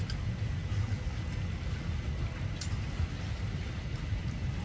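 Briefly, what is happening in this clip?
Steady low rumble of boat engines idling and wind on the microphone.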